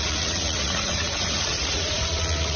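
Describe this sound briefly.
Jerk chicken sizzling with a steady hiss on a charcoal grill as it is basted with marinade juice, over a low steady rumble.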